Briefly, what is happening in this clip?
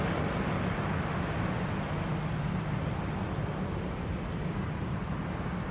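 Airbus A330 twin-jet airliner's engines at takeoff thrust during its takeoff roll.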